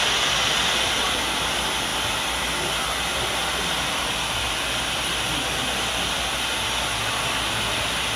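Handheld hair dryers blowing steadily, a continuous airy hiss.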